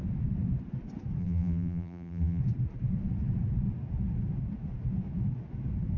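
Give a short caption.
Steady low rumble of jet airliner cabin noise during descent, engines and airflow heard from a window seat.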